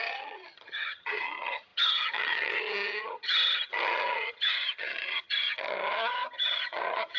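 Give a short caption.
A donkey braying in a long run of rapid, repeated calls.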